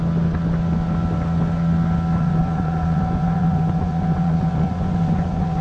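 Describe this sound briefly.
Small boat's outboard motor running steadily under way, a constant low drone with a fainter steady higher whine, mixed with wind on the microphone and the rush of water along the aluminium hull.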